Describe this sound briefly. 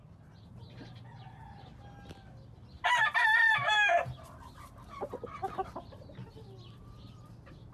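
Game roosters crowing repeatedly.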